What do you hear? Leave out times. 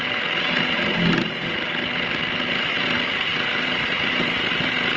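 Small bench lathe running steadily while turning a metal rod, its motor and spindle hum mixed with the scrape of the cutting tool on the metal.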